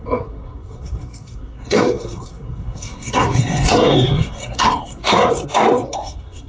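A cloth rag wiped in several quick strokes over the open gearbox housing of a John Deere 5310 tractor, a rubbing swish with each stroke, the loudest near the middle.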